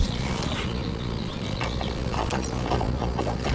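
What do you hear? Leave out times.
Spinning reel being cranked to wind in line, with light mechanical clicks.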